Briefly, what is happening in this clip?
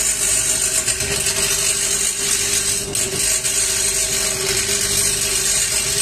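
Hand-held wood-turning chisel cutting a long hardwood spindle on a running wood lathe: a steady hissing cut over the lathe's hum.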